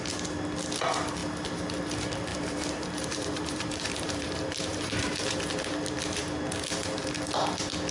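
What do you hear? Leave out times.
Knife and utensil clicking, tapping and scraping against a bowl as sausage is cut up over noodles, in scattered irregular strokes with a few louder knocks, over a steady low hum.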